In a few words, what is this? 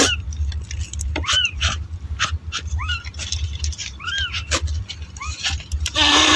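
cat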